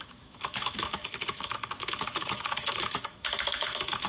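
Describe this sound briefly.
Fast, continuous typing on a typewriter-style mechanical keyboard with clicky blue switches and round keycaps.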